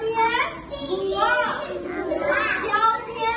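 Young children's voices, several of them talking and calling out together.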